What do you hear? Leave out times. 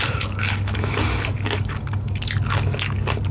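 Close-miked biting and chewing of crispy breaded fried chicken wings coated in cheese sauce: dense crunching and crackling of the breading.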